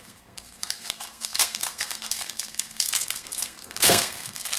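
Foil wrapper of an Upper Deck Series 2 hockey card pack crinkling as it is handled and torn open by hand, loudest about four seconds in.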